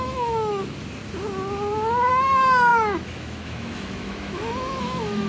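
Domestic cat giving three drawn-out meows. The first falls in pitch, the second, about one and a half seconds in, is the longest and loudest and rises then falls, and the third comes near the end.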